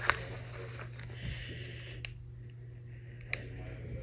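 Beats over-ear headphones handled in the hand: three sharp little clicks and faint rustling of the earcups against the fingers, over a steady low hum.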